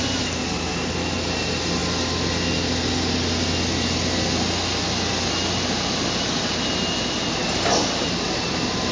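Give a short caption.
Tracked demolition excavator running steadily, a constant low engine drone with a high wavering whine over it. A few sharp knocks.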